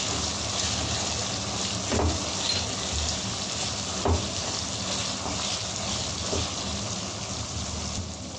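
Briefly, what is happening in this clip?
Half-cooked minced beef (kheema) sizzling as it fries dry in a nonstick wok, being stirred with a spatula.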